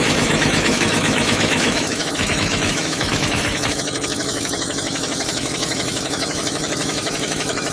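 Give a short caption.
Pneumatic impact wrench hammering on a front wheel hub's axle nut, a rapid rattling run of blows in long bursts.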